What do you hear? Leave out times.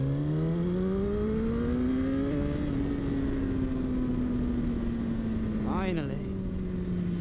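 Sport motorcycle engine heard from the rider's seat.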